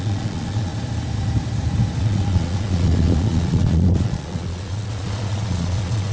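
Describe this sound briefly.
Holden Commodore 6.0-litre V8 idling steadily.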